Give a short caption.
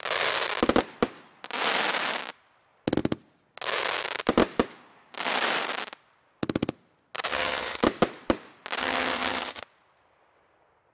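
Cutting Edge 'Final Cut' fireworks cake firing a long string of shots.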